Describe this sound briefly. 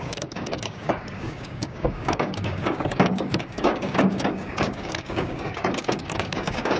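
Heavy hail falling: a dense, unbroken clatter of hailstones striking the ground and hard surfaces around.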